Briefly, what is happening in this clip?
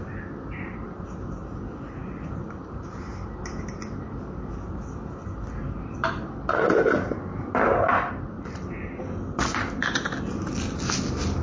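Pepper grinder being twisted over the salad bowl.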